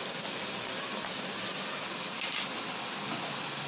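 Chayote and carrot stir-fry sizzling steadily in a wok, with a few faint clicks of a metal spoon as seasoning is sprinkled in.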